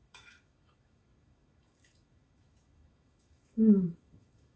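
Eating sounds: a spoon and fork clicking and scraping against a paper plate in a few short clicks, with one short voiced 'mm' about three and a half seconds in.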